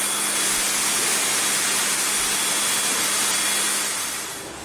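Steady rushing noise of bottling-line machinery with a faint low hum; it falls away about four and a half seconds in.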